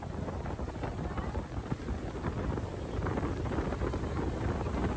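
Wind buffeting the microphone on a speedboat running fast over open water, with the boat's motor and rushing spray underneath as a steady, loud rumble.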